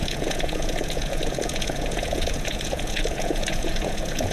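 Underwater ambience: a steady crackle of many small, irregular clicks over a low rumble.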